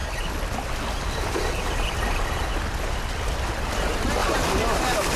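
Small waves washing and splashing against jetty boulders at the water's edge, over a steady low rumble of wind on the microphone. Faint voices come in about four and a half seconds in.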